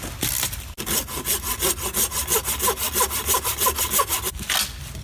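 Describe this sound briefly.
Hand saw cutting through a log for firewood in two long spells of quick back-and-forth strokes, with a few sharp knocks between them.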